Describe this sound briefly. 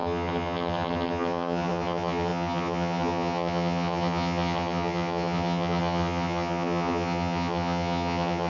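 Trains passing at close range: the steady, continuous noise of wagon wheels running over the rails as long trains of coaches and freight wagons roll by.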